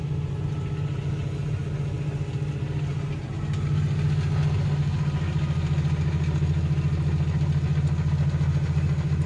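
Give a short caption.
Big Fendt tractor's engine running steadily under load, driving a wood chipper, heard from inside the cab as a loud, even drone.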